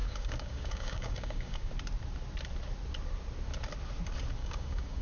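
Irregular light clicks and crackles from handling and eating food, over a low steady hum.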